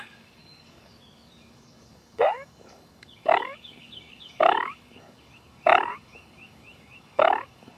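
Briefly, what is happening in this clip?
Turkey calls.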